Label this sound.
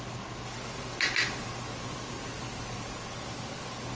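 click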